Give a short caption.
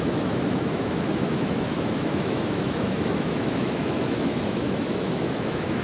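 Ocean surf.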